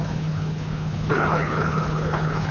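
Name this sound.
drinking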